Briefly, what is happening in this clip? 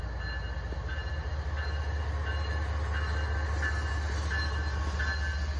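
A CSX freight train led by a GE ES44AH diesel-electric locomotive approaches and passes close by. The diesel's deep rumble builds and is loudest as the locomotive goes past.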